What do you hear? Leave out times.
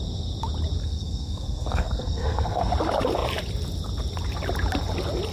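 Stand-up paddleboard paddle strokes.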